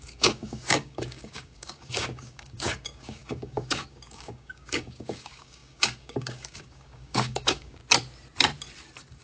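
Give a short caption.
Hands squeezing and kneading soft slime in a glass bowl, making wet clicking and popping squelches.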